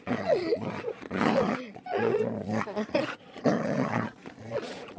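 A dog growling right at the microphone, a quick run of short growls two or three a second.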